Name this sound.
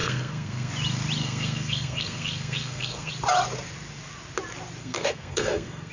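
wok stir-frying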